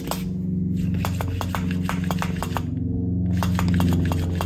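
Small electric air pump switched on and running with a steady hum and a quick, uneven clicking, pumping up a mountain-bike suspension fork's air spring.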